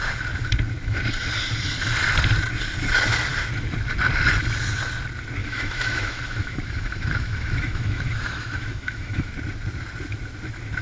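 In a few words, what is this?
skis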